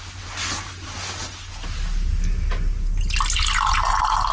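A hot drink being poured from a stainless steel pot into a mug, a steady stream that starts about three seconds in.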